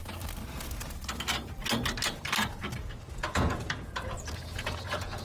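Tumbleweed fire starters and charcoal crackling as they catch in a smoker's charcoal hopper: irregular sharp cracks and pops, the loudest about two seconds in.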